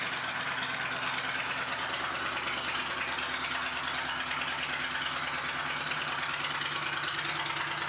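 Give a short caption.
Yamaha V Star 950's air-cooled V-twin engine idling steadily through aftermarket Freedom pipes, loud and close to the microphone.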